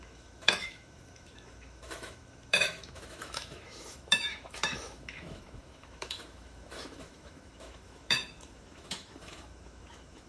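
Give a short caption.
Metal fork and spoon clinking and scraping against a ceramic plate while eating, in sharp, short clinks at irregular intervals.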